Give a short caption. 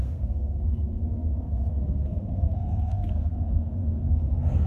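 Car driving, heard from inside the cabin: a steady low rumble of road and engine noise. The engine note rises and falls a few times as the car speeds up and slows, with a few light knocks and rattles.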